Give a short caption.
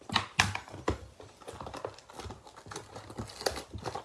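Wrapping being torn and crinkled off a cardboard trading-card blaster box, with irregular rustles and crackles as the box is opened by hand.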